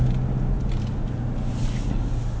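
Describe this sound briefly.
Toyota Land Cruiser's 2.4-liter turbocharged four-cylinder hybrid engine running quietly at low speed, heard from inside the cabin as the truck creeps along a dirt trail, its low hum shifting slightly in pitch, with scattered light clicks and crunches.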